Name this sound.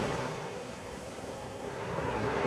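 nature sounds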